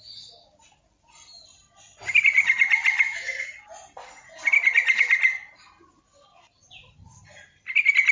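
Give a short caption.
Yellow-vented bulbul calling.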